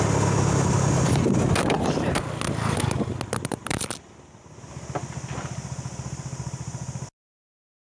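An engine running steadily close by, with sharp crackling and scraping clicks over it, cut off suddenly about three and a half seconds in. A faint low hum follows, then the sound stops dead.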